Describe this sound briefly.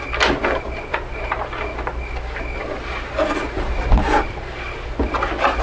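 Small objects being handled and sorted on a table: rustling and rubbing with scattered light knocks.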